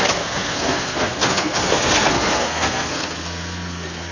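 Loud, close crunching and crackling, with the sharpest crackles around the middle. From about three seconds in, the steady low hum of a four-wheel drive's engine at low revs comes through.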